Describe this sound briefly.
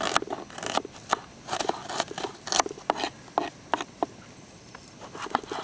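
Kitchen knife chopping an onion on a wooden cutting board.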